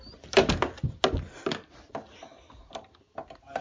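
Irregular knocks and bumps, several in the first two seconds and more near the end, with soft rubbing in between, in a small room.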